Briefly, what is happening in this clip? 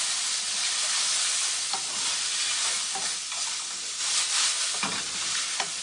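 Sliced mushrooms sizzling in a frying pan while a wooden spatula stirs them, knocking against the pan.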